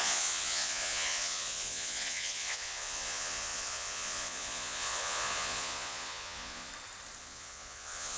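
Hot frying pan sizzling and hissing with leftover oil after pancake frying, dying down over the last couple of seconds as the pan is lifted off the heat.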